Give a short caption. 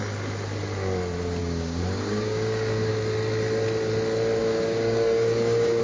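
Small boat's outboard motor running under way.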